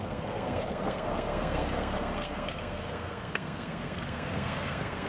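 Road traffic noise: a steady rumble and hiss of vehicles passing on the road beside the stall.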